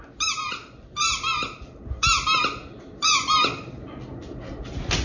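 Squeaky dog toy squeezed four times, about once a second, each squeeze giving a two-part squeak.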